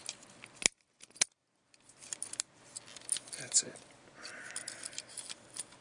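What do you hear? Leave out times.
Hard plastic clicks and snaps of a Transformers Generations Megatron action figure's joints and panels being folded and pegged into place by hand.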